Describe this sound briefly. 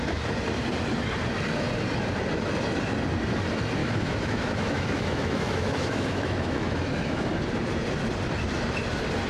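Double-stack intermodal freight train's well cars rolling past: a steady, loud noise of steel wheels running on the rails.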